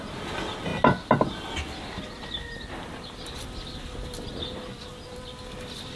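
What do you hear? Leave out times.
Hand food-preparation sounds as spices are sprinkled over and worked into chopped raw meat: a few sharp knocks and clicks.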